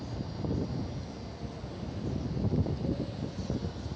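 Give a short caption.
Outdoor city ambience.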